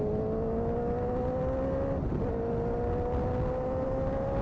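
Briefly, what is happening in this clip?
Motorcycle engine accelerating through the gears.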